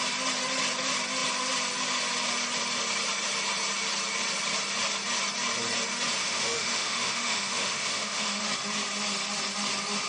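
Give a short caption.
CRANDDI 1800 W commercial blender running while blending fruit and liquid into a smoothie.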